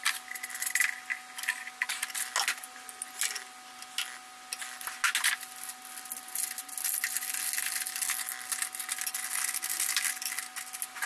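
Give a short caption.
Small clicks, light metallic clinks and plastic packaging crinkling as thin metal clock hands and a quartz clock movement are handled and fitted by hand, in scattered short bursts.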